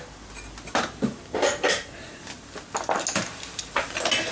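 Scattered light metallic clinks and taps of hand tools being picked up and handled on a workbench, a dozen or so irregular strikes with quiet gaps between them.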